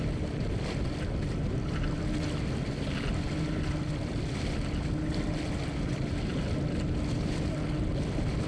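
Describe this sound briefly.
Water rushing along the hull of a Mumm 36 sailboat moving fast under sail, with wind buffeting the microphone.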